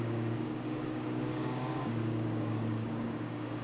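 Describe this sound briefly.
Turbocharged Nissan GA16DE 1.6-litre four-cylinder engine heard from inside the cabin on a drive.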